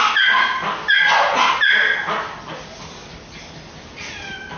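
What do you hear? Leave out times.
Puppy yipping.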